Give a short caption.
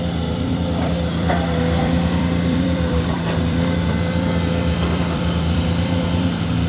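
Caterpillar 340D hydraulic excavator's diesel engine running steadily under load.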